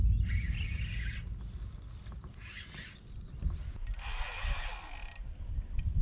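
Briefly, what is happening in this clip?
A steady low rumble with several short bursts of hiss.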